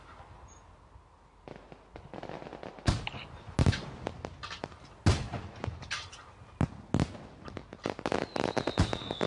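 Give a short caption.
Fireworks going off.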